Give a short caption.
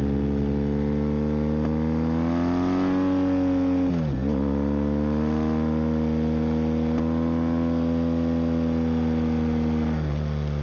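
BMW R1250GS boxer-twin engine running on the move.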